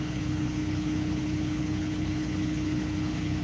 Sound effects > Vehicles
MAN/Solaris bus engine cruising at ~2000 RPM.
bus, diesel, drive, driving, engine, motor, vehicle, whine